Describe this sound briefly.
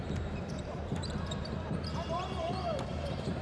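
A basketball bouncing on a hardwood court in a large arena, with short sneaker squeaks among the hits and a steady background murmur of crowd and players' voices.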